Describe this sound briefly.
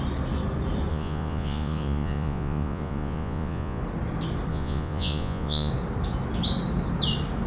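Wading birds in a mixed flock of black-winged stilts and sandpipers give short, high chirping calls in scattered bursts over a steady low rumble.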